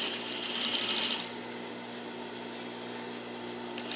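Sewing machine stitching through fabric in a short fast run that stops about one and a half seconds in. The machine's motor keeps humming steadily until stitching starts again at the end.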